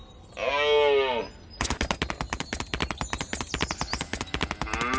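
A cow moos once, then a fast, rattling run of sharp clicks, like gunfire, goes on for about three seconds. A second moo begins near the end.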